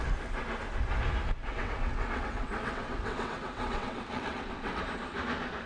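Steam locomotive approaching from a distance on a preserved railway, its exhaust and running gear heard as a continuous rumble and hiss.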